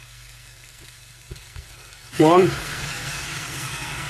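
Hot water from an electric kettle poured into a hot pan of fried rice and vegetables, hissing and sizzling steadily as it hits the pan, starting about halfway through after a couple of faint clicks.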